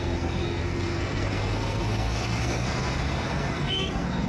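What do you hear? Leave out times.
Vehicle engines idling in stopped traffic.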